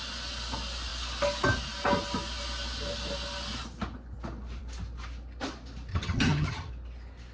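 Kitchen sounds: a steady hiss with a few sharp, ringing clinks, the hiss cutting off abruptly about halfway through; then scattered light knocks and clatter, with a louder thump a couple of seconds before the end.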